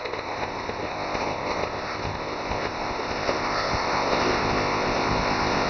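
Porsche rear window of tempered glass shattering, played in reverse: a hissing, crackling wash of falling glass fragments that swells steadily louder.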